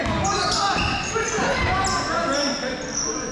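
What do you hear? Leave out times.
Basketball bouncing and being dribbled on a gym's hardwood floor, mixed with the shouts of players and spectators, all echoing in a large hall.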